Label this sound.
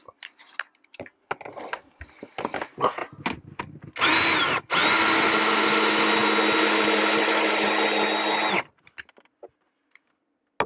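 cordless drill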